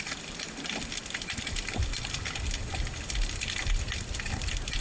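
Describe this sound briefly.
Dense underwater crackling of many sharp, irregular clicks, typical of snapping shrimp, picked up through a GoPro's waterproof housing on the sea floor.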